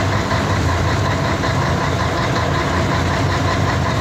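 Truck's diesel engine idling steadily, heard from inside the cab, with an even low rhythmic pulse.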